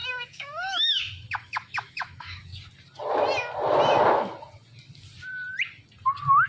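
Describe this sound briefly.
Indian ringneck parakeet calling.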